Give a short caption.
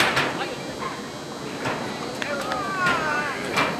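Scattered shouts and calls from players and spectators carrying across an open field.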